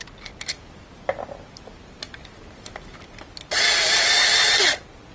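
Black & Decker EGBL108 cordless drill's motor running briefly for just over a second, a steady whine that winds down as it stops. A few light clicks and knocks come before and after it.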